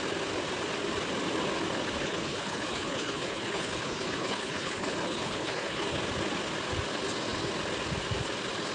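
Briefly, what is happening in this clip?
A steady mechanical hum over a constant bed of noise.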